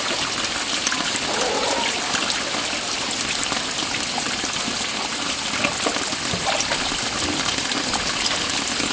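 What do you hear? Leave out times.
Steady rush of running water, with faint taps and scrapes of concrete hollow blocks being set in place.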